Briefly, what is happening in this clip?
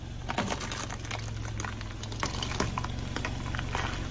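A car's engine running slowly while its tyre rolls over and crushes brittle objects: a string of sharp cracks and snaps over a low engine hum.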